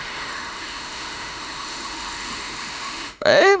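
A faint, quiet film-trailer soundtrack, then near the end a short loud voice cry whose pitch rises and then falls.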